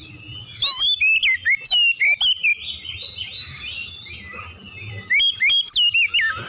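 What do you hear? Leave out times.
Oriental magpie-robin singing.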